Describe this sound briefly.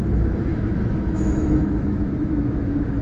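MTR M-Train electric multiple unit pulling into the station and slowing to a stop: steady rumble of wheels on rails and traction equipment.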